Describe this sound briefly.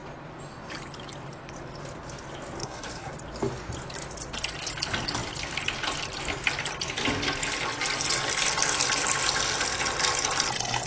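Melted butter being poured through a paper-towel strainer, trickling and splashing in thin streams into a steel pan.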